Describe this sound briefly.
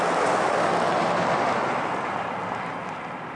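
A motor vehicle passing by.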